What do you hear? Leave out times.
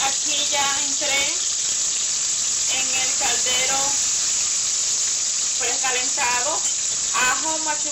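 Onion and peppers frying in oil in an aluminium pot.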